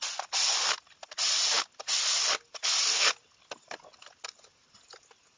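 Four short bursts of hissing, each half a second to a second long, with a few faint clicks between them.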